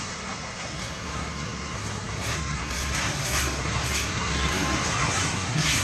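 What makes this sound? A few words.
vehicle engine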